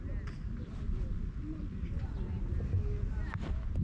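Park golf club striking the ball on a tee shot: one sharp click about three and a half seconds in.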